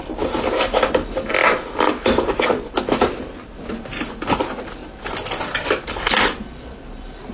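Cardboard carton being opened by hand: quick scrapes, rustles and clicks of the flaps and packaging, which die down about six seconds in.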